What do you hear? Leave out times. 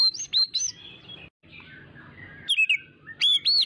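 Oriental magpie-robin singing loudly in bursts of rapid, varied chirps and whistles, separated by short pauses.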